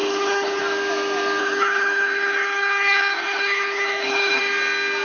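Multi-spindle 4-axis CNC wood router running, its spindles whining at a steady pitch while the cutters carve wooden workpieces held on rotary axes. More high tones join about one and a half seconds in.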